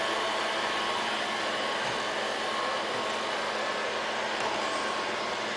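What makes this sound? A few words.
robot vacuum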